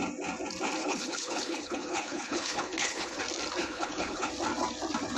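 Homemade 200-watt stainless-steel dough mixer running: its motor hums steadily under the wet churning and slapping of dough in the bowl, the dough a little short of water. A knock near the end as the metal lid is set on the bowl.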